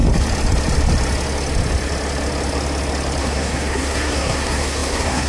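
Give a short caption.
Mercedes ML 350 CDI's V6 diesel engine idling steadily.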